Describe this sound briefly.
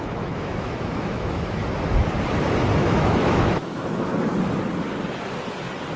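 Sea surf washing onto a sandy beach.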